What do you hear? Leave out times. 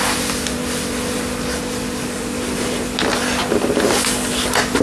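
Cellophane flower-bouquet wrapping crinkling and crackling as a sheepskin boot presses and crushes the bouquets.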